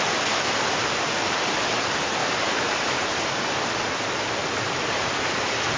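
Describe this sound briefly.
Steady rushing noise, like distant surf, even and unbroken, with no distinct events.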